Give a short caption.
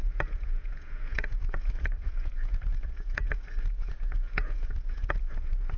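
Downhill mountain bike riding fast over rocky dirt trail, heard from a helmet camera: constant rattling and many sharp clicks from the bike jolting over the rough ground, over a steady low rumble.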